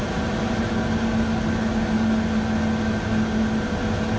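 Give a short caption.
Electric train running uphill on snow-covered track, heard from the driver's cab: a steady low rumble of wheels on rail under a steady motor hum that creeps slightly upward in pitch.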